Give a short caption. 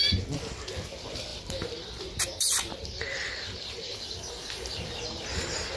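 Cloth rag tugged and shaken in a tug-of-war with a German shepherd puppy.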